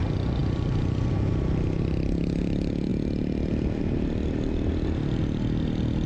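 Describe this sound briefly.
Motorcycle engine running while riding, its note rising and falling with the throttle, over steady wind rush on the bike-mounted microphone.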